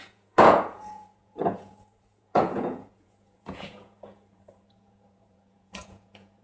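Grated butternut squash put by hand into a stainless steel mixing bowl: a handful of dull knocks about a second apart, one with a short metallic ring, over a faint steady hum.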